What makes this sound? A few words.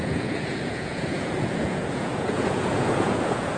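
ocean waves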